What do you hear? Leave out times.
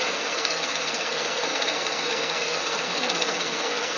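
A steady mechanical whir with a hiss and a few faint constant tones, running evenly without a break.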